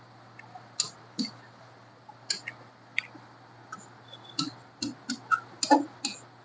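Marker pen tapping and clicking against a writing board as handwriting is put down: faint, irregular clicks, coming more often in the second half, over a faint steady low hum.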